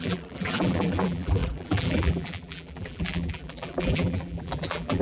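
Sliding glass balcony door being handled and slid open: a series of clicks and knocks from the latch and frame, with a heavier thump about one and a half seconds in.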